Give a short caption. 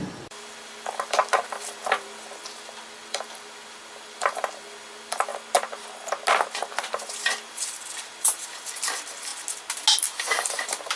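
Utility knife slitting the outer jacket of a heavy four-conductor electrical cable, played back sped up: a quick, irregular run of sharp clicks and scrapes from the blade.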